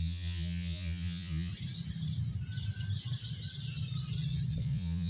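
Small birds chirping and twittering, short repeated calls scattered through, over a steady low hum.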